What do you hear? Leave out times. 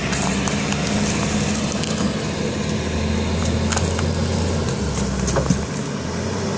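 Nissan Patrol's engine running steadily with a low hum as it tows a large boulder on a rope, with a few faint crackles from the stone dragging through dry grass.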